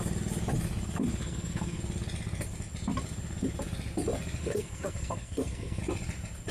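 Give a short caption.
A faint, steady low hum like a distant motor, with scattered light clicks and knocks and a few brief chirps over it.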